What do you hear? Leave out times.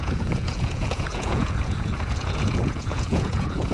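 Cube Stereo 150 full-suspension mountain bike riding down a rocky dirt trail: tyres rolling over stones and dirt, with a constant clatter of small knocks and rattles from the bike. Wind rushes on the microphone.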